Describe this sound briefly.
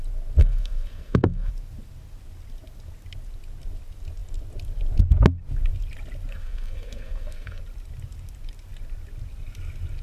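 Muffled underwater sound of moving seawater: a steady low rumble with a few sharp clicks or knocks scattered through it.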